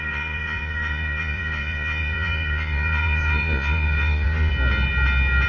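Railroad crossing bell ringing steadily with rapid repeated strikes, over the low rumble of an approaching Union Pacific freight train that grows louder near the end.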